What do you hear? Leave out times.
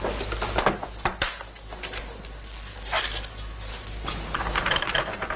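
Scattered light clicks and taps of checkers pieces being handled on a wooden board, with a tea glass sipped from and set down on the table.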